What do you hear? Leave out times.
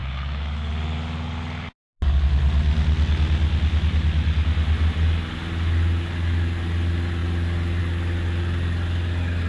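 Piper Cub bush plane's piston engine and propeller.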